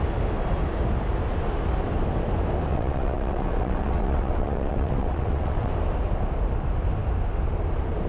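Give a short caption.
Steady driving noise from a moving car: tyre rumble and wind.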